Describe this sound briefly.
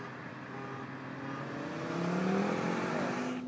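Car engines under hard acceleration.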